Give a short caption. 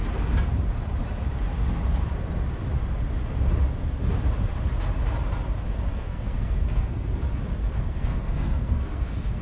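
Cars of a long Norfolk Southern manifest freight train rolling past: a steady low rumble of wheels on rail.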